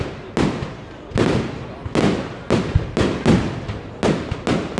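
Fireworks display: shells bursting in a quick, irregular series of sharp bangs, about two a second, each trailing off in a rolling echo.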